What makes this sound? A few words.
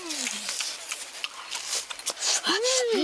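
eating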